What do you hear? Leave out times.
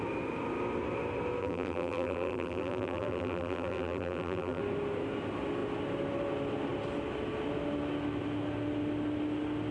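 Tokyu 8500 series electric train heard from inside the car: a steady rumble.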